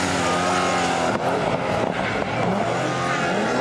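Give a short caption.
Porsche 911 rally car's flat-six engine running hard as the car passes close and pulls away.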